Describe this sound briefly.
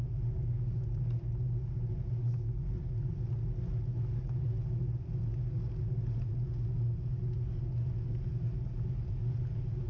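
Steady low rumble of wind buffeting the microphone of a camera carried on a road bike at speed, mixed with road noise from the group of bicycles.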